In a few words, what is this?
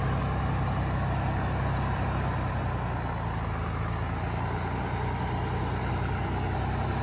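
truck engine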